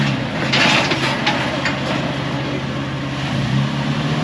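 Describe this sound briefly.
Toyota FJ Cruiser's V6 engine crawling over boulders.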